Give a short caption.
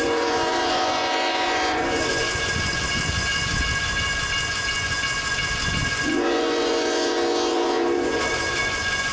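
EMD GP-series diesel locomotive horn blowing the grade-crossing signal, long, long, short, long.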